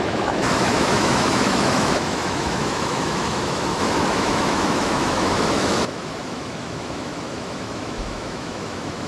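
A rocky creek rushing over stones and small cascades, a steady noise with no distinct sounds in it. It gets abruptly louder about half a second in and drops quieter about five and a half seconds in.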